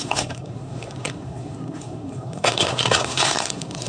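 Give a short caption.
Paper banknotes crinkling as hands fold and handle them, in three bursts.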